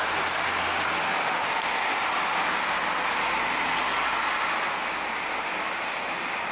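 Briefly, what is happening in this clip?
Road traffic heard through an open window.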